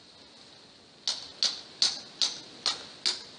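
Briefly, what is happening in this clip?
A hammer driving a yellow plastic tent peg into the ground.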